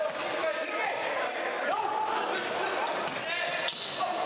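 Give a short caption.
Basketball game in a large echoing hall: the ball bouncing on the hardwood floor, short high shoe squeaks, and voices of players and spectators throughout.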